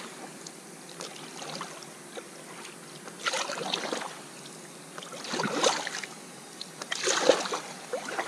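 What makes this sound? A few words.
kayak paddle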